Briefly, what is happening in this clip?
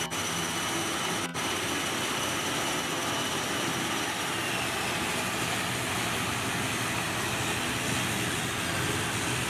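ATR 72's twin turboprop engines running as the airliner taxis: a steady, loud propeller drone with a high turbine whine over it. The whine drops slightly in pitch past the two-thirds mark.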